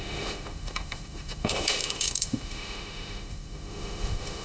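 A quick burst of sharp metallic clicks and clinks about two seconds in, with a couple more near the end: locking pliers being released from a motorcycle clutch cable and handled.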